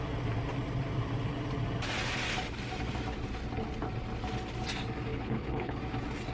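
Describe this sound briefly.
Kitchen cooking sounds from a pot of soybean-paste broth on an induction hob as vegetables are dropped in and stirred: scattered light clicks and taps.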